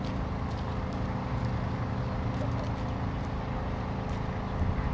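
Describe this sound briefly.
Steady low rumble of outdoor background noise, with no single clear event standing out.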